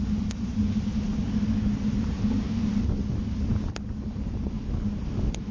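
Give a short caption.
Steady rumble of wet-road traffic and wind on a bicycle-mounted camera riding in rain among cars, with a few sharp clicks.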